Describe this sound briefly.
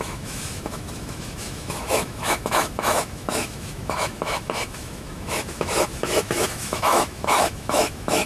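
Pencil sketching on paper: quick, uneven scratching strokes, often several in a row, with short pauses between runs.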